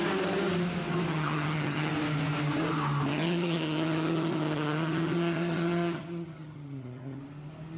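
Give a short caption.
BMW E30 rally car's engine held at high revs under full throttle.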